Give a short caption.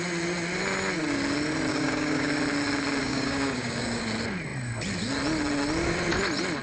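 Homemade quadcopter's electric motors and propellers whining up close, the pitch shifting with throttle.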